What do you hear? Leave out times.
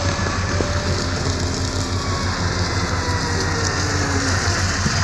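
Small RC speedboat's motor whining faintly as it comes back in, its pitch slowly falling, over a steady rushing hiss of water.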